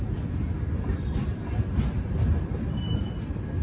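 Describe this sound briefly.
Passenger train rolling slowly out of the station: a steady low rumble of the coach running on the track, with a few sharp clicks of wheels over rail joints.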